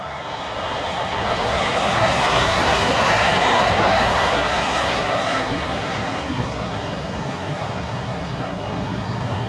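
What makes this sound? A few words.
freight train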